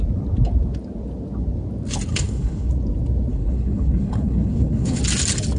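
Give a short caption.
Handling noise from a freshly caught fish on a boat deck.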